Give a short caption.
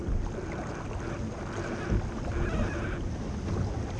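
Steady wind buffeting the microphone and water rushing along the hull of a small sailing keelboat under way.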